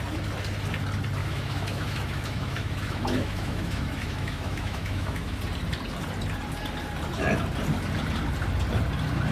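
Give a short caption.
A herd of pigs eating chopped green vegetables: a steady patter of crunching and chewing.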